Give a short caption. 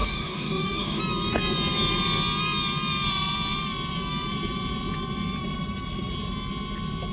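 DJI Neo mini drone's propellers whining as it flies an automatic circle, a steady high buzz with several pitch lines that waver slightly, over a low rumble.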